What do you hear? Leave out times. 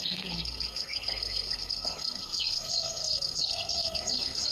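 Birds chirping and calling in a busy chorus of rapid high notes over a steady high-pitched trill.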